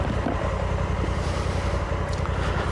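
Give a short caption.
A vehicle engine idling steadily close by, with a few light clicks from a key being worked in the lock of an aluminium motorcycle top box.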